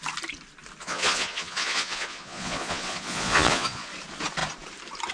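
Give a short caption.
Large, thin, dry sheets of flatbread and the plastic sheet under them crackling and rustling as they are handled, folded and stacked, in irregular crinkly bursts.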